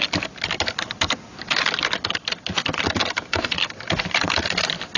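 Typing on a computer keyboard: a quick, irregular run of key clicks, with a short pause about a second in, as login details are typed in.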